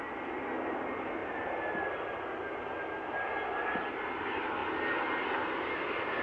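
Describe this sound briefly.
Boeing 777-300ER jet engines whining loudly as the airliner passes close on its landing.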